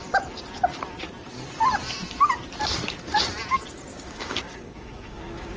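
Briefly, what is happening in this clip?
Wolf pups squeaking and whimpering while they eat meat.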